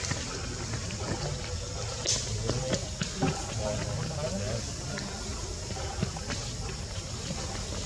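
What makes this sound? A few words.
voices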